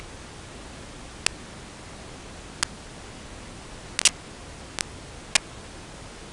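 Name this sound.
click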